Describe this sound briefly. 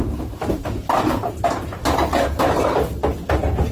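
Irregular clatter and knocks of cookware and kitchen utensils, with a wooden spoon working in a frying pan on the stove.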